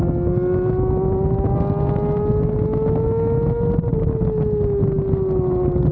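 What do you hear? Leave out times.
Yamaha R6 sport bike's inline-four engine running at high revs on track, its pitch climbing under throttle and falling off again as it goes through corners.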